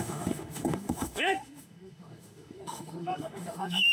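Kabaddi players thudding and scuffling on foam mats during a tackle, with several sharp knocks in the first second. Spectators shout over it, with one loud rising yell about one and a half seconds in, then a lower hubbub of voices.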